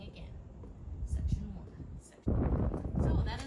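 Low outdoor background noise, then a sudden, much louder voice cutting in near the end.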